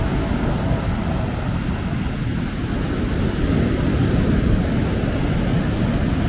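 Ocean surf breaking and washing up a sandy beach, with wind rumbling on the microphone. A louder wave wash rises about six seconds in.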